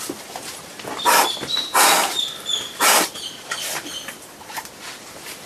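A boulderer's three sharp, forceful exhalations as he pulls through hard moves on an overhanging problem, about a second apart, with faint thin high-pitched tones in between.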